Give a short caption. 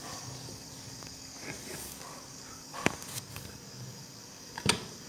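Two young kittens play-fighting on a pile of clothing: faint rustling of cloth.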